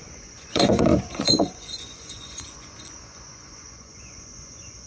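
Metal parts of a disassembled diesel vacuum pump clinking and clattering as they are handled, in two short bursts about a second in, followed by a couple of faint ticks.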